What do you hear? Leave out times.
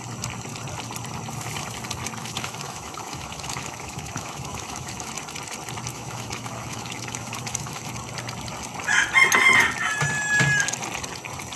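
Mung bean soup bubbling in a stainless steel pot.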